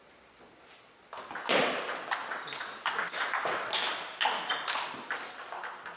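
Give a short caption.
Table tennis rally: the ball clicks sharply off paddles and the table in quick succession, with short high squeaks of shoes on the hall floor.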